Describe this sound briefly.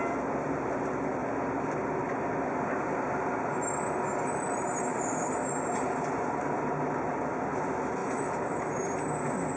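Orion V transit bus heard from inside the cabin: its diesel engine runs with a steady drone while standing at a stop.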